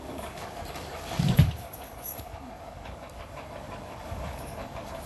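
Steady whirring hum of an electric table fan running in the room, with one dull thump about one and a half seconds in.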